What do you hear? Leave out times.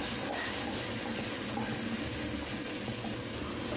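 A hot wok sizzling as a red sauce is poured in over sautéed onions and chili paste.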